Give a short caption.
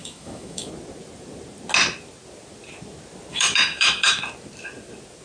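Cutlery clinking and tapping on a ceramic dinner plate.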